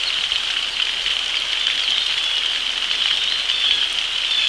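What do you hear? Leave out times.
Steady rain falling on a pond, an even hiss of many small drops.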